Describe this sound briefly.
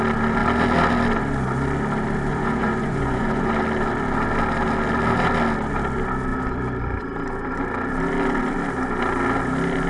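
Off-road vehicle engine pulling at changing revs.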